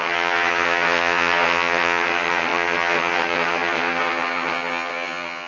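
Audience applauding, a dense steady clapping that starts at once and eases off slightly near the end.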